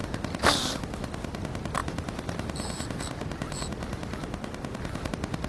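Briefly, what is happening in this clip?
A continuous fast crackling rattle over the whole recording, an unexplained fault in the audio track.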